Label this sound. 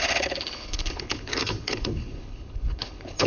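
airsoft gun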